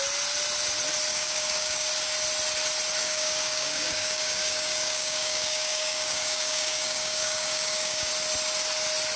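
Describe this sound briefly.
Electric hand grinder's motor being test-run after a repair.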